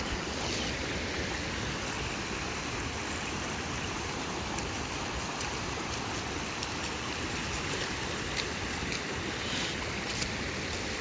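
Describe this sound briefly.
Muddy floodwater flowing in a swollen river, a steady rushing noise.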